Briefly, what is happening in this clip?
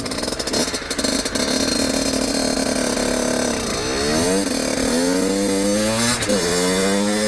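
Suzuki Valenti SM 50 supermotard's small two-stroke engine on the move.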